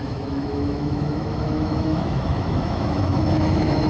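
Electric city tram coming up and passing close by, its motors giving a whine of a few steady tones over a low rumble of wheels on the rails, getting louder about three seconds in.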